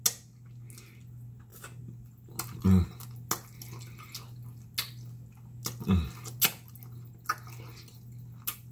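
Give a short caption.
Close-up wet mouth sounds of someone eating baked pig feet with his fingers: many short smacks and sucking clicks as meat is pulled and sucked off the bone, with a few short low sounds that drop in pitch. A steady low hum lies underneath.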